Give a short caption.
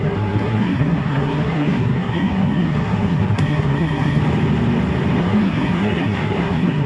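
The diesel engine of a 1993 Mercedes-Benz O 405 city bus running.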